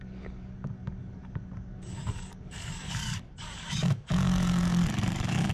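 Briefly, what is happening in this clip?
Handheld power driver run in short bursts.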